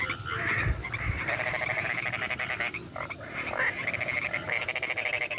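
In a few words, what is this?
frog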